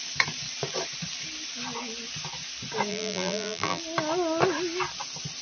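Brussels sprouts, broccoli and mushrooms sizzling in oil in a skillet while they are stirred and tossed, with a utensil clicking and scraping irregularly against the pan. A voice sounds briefly in the background from about two and a half seconds in.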